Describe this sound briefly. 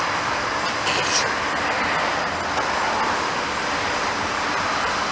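Steady vehicle and road noise.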